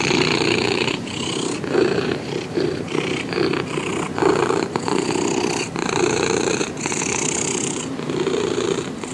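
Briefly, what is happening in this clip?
Black-and-white domestic cat purring faintly and steadily.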